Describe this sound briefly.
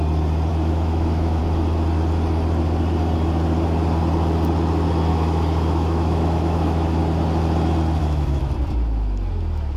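Mobility Dipper 4x4 loader's engine running at a steady pitch as the loader moves.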